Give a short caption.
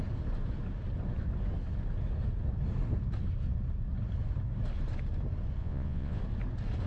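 Wind buffeting the microphone of a camera on a moving bicycle, giving a steady low rumble.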